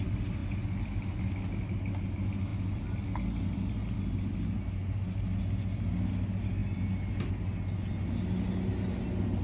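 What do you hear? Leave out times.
Several cars driving slowly past one after another, their engines running low with a few short revs.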